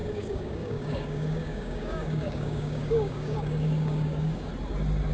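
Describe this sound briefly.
Minibus engine running close by.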